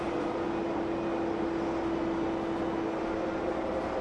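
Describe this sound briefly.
Cabin noise inside a Heuliez GX317 LPG-fuelled city bus as it runs: a steady mechanical hum.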